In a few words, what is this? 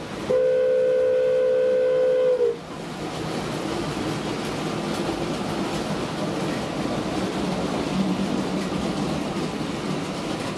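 model train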